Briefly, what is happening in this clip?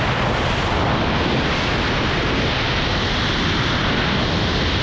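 Wind rushing over the microphone of a camera carried in wingsuit flight at high airspeed: a loud, steady rush with no breaks.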